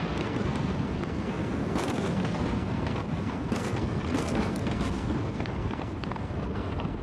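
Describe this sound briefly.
Fireworks display.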